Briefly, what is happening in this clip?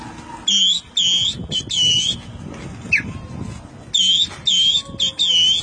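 A man whistling through his fingers, shaping the notes with his tongue.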